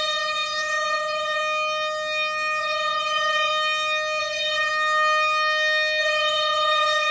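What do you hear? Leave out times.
Civil-defence siren holding one steady tone, the commemorative siren sounded at "Godzina W" for the Warsaw Uprising.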